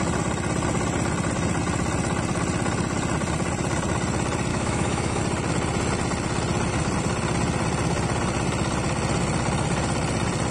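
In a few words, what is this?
diesel engine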